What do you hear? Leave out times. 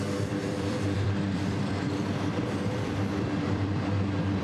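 Freight train of enclosed autorack cars rolling past at steady speed: a continuous rumble and clatter of steel wheels on the rail, with a steady low hum under it.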